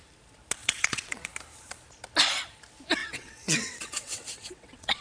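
A person coughing several times in short bursts. Scattered sharp clicks come about a second in.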